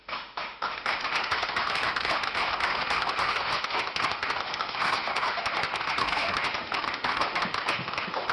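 Audience applauding: a few scattered claps at first, quickly swelling into steady applause that thins a little near the end.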